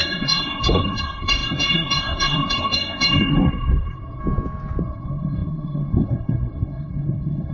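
Steam locomotive bell ringing in quick, even strokes, stopping about three seconds in and ringing away, over a low steady hum with a few dull thumps.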